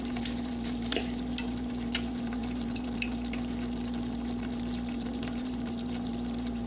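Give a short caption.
Light clicks and taps from a yellow mustard squeeze bottle being opened and squeezed into a plastic measuring spoon.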